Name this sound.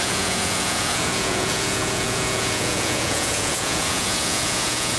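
sewing machine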